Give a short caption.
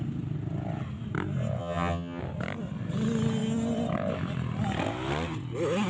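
Motocross dirt bike engines revving as the bikes race by, the pitch rising and falling with the throttle.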